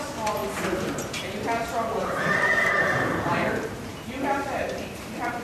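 Horse whinnying in several calls, the longest and loudest about halfway through.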